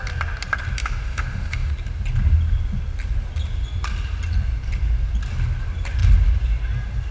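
Badminton rally sounds in a large sports hall: sharp, irregular racket strikes on shuttlecocks and footsteps on the wooden court floor, over a steady low rumble of the hall.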